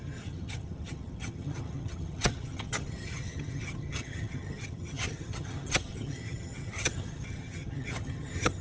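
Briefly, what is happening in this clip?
A flat-bladed hoof-trimming knife paring slices of horn from a donkey's hoof.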